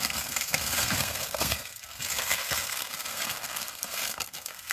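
Paper packaging crinkling and rustling as a parcel is unwrapped by hand, a continuous irregular crackle.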